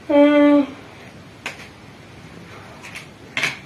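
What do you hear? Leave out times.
A child humming.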